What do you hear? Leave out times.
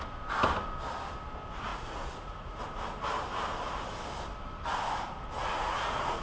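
A metal windshield wiper linkage being handled on a steel workbench.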